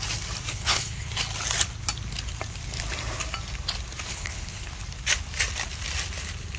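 Baby macaque sucking and mouthing on bare skin, making faint scattered wet clicks, with a few louder ones about half a second in, one and a half seconds in and five seconds in, over a low steady rumble.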